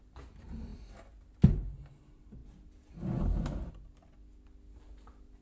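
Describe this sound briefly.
Handling noise on a PA speaker cabinet.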